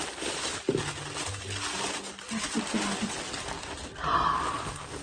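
Wrapping crinkling and rustling as a gift is pulled out of it and unwrapped, with a louder crinkle about four seconds in.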